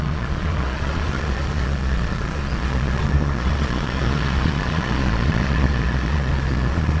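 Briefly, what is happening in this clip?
Motorbike engine running at a steady cruising speed while riding, with wind rushing over the microphone.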